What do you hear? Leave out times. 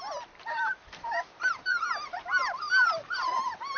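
A litter of young husky puppies whining and squealing. There is a constant stream of short, high-pitched cries that rise and fall, many overlapping.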